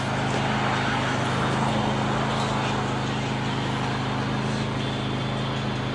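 Steady outdoor urban background noise with a constant low hum, even throughout, with no distinct events standing out.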